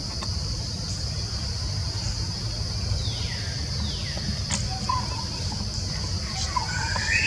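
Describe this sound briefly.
Forest ambience: a steady high insect drone over a low rumble.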